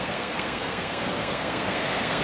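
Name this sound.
waterfall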